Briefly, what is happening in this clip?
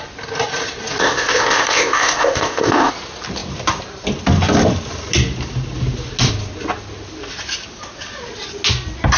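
Water trickling and dripping in a Nespresso Lattissima Pro coffee machine, the machine's water leak.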